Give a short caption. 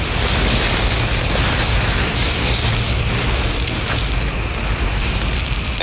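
Salt-grilled king prawns sizzling and crackling on a bed of hot salt in a cast-iron cauldron lid, with small crackles of shells being peeled by hand and one sharp crack late on, over a steady low rumble.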